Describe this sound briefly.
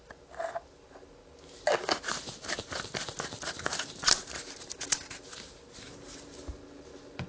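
Plastic screw cap being twisted shut on a plastic motor-oil bottle.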